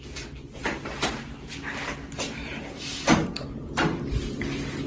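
Soft, irregular knocks and clicks of footsteps and handling of a hand-held phone camera, the loudest about three seconds in, over a faint steady hum.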